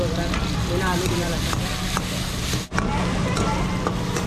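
Vegetables sizzling and frying in a wok, stirred with a metal ladle that clinks and scrapes against the pan now and then. The sound drops out for a moment twice near the end.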